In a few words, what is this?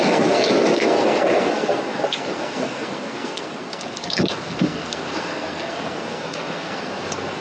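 rustling blossoms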